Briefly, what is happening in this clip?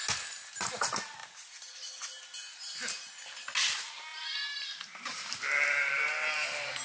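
Sheep or goats bleating several times, with a few sharp clatters in between.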